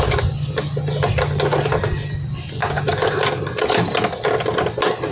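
Irregular light clicks and rattles of a plastic convenience outlet and its copper wires being handled, as stripped wire ends are pushed into the outlet's terminals.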